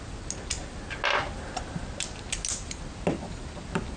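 Irregular light metallic clicks and clinks of hand tools and small carburetor parts being handled, with one sharper click a little over a second in.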